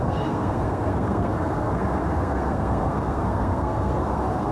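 Steady low rumbling outdoor noise, with a short high chirp just after the start.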